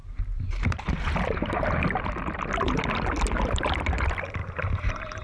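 A splash as a body plunges into the lake about half a second in, followed by a dense rush of bubbles, gurgling and crackling heard with the camera underwater.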